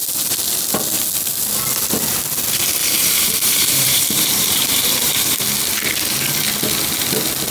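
Chicken pieces sizzling steadily on a wire grate over a charcoal fire, with a few light clicks as metal tongs touch the meat and grate.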